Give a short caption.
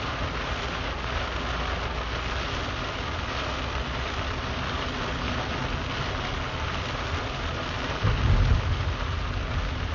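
Heavy rain drumming on a car's roof and windshield, heard from inside the cabin, as a dense, steady hiss over a low rumble.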